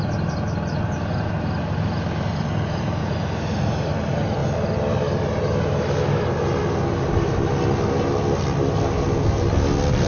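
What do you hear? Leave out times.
Propeller airplane flying overhead.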